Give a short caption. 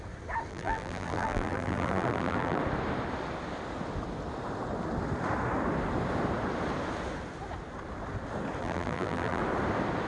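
Choppy waves washing in on the shore, the surf swelling and easing, with wind buffeting the microphone.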